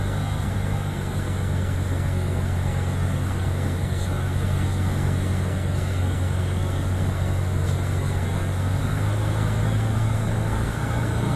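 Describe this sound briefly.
Piper PA-28 light aircraft's piston engine and propeller droning steadily, heard inside the cabin in flight.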